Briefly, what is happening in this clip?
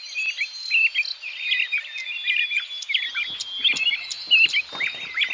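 Small birds chirping in many short, quick calls.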